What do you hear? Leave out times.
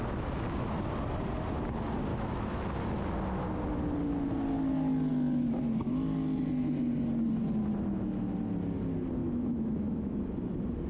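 Road traffic heard from a riding motorcycle: first wind and road noise.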